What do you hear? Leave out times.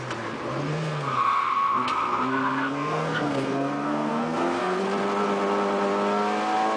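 Rally car's engine heard from inside the cockpit at racing speed, its revs climbing and dropping again and again with gear changes and corners, with tyre squeal at times.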